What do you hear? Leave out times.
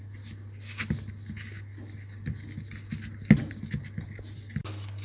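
Handling of a Model T trembler coil's wooden case as its lid is worked off: scattered light wooden knocks and scrapes.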